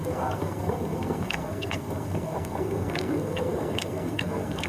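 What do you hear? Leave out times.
Eating at a table grill: metal chopsticks clicking sharply and irregularly against the grill pan of gopchang (grilled tripe), with chewing, over low background voices.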